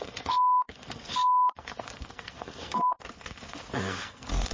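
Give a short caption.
Three short, steady censor bleeps at one fixed pitch, amid scattered clicks and knocks.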